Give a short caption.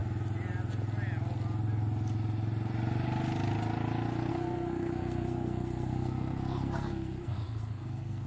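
ATV (quad) engine running as the four-wheeler drives along a dirt track.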